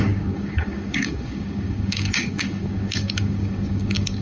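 Plastic pieces of an RS3M 2020 magnetic speedcube clicking and snapping against each other as they are fitted back together by hand, freshly fitted with extra magnets: a series of light, irregular clicks, the sharpest a little past two seconds in.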